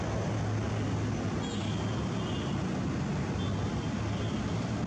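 ATR 72 twin-turboprop airliner at takeoff power climbing away after liftoff: loud, steady engine and propeller noise with a low propeller hum, starting abruptly. A faint high whine comes and goes in it from about two seconds in.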